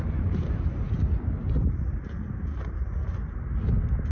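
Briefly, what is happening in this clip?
Road traffic passing close by on a bridge: cars and pickup trucks driving past.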